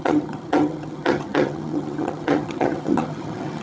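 Dry-erase marker writing on a whiteboard: a series of short taps and strokes, about eight in four seconds.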